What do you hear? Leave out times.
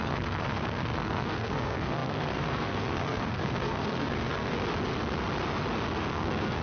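Space Shuttle Main Engine, a liquid-hydrogen/liquid-oxygen rocket engine, firing on a static test stand: a loud, unbroken noise with a deep rumble that holds steady throughout.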